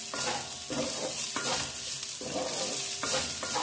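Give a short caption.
Diced carrots, minced pork and meatloaf sizzling in oil in a honeycomb-textured frying pan while a wooden spatula stirs and scrapes them against the pan. There is a steady frying hiss under repeated scrapes and knocks.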